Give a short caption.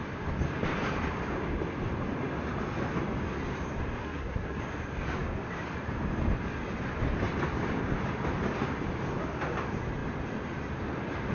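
Freight train of railway tank cars rolling past close by: a steady rumble of wheels on rails with repeated clattering over the rail joints.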